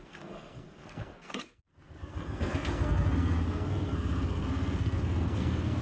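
Small motorcycle engine running at a steady idle, coming in loud about two seconds in after a brief dropout. Before that there is quieter clatter.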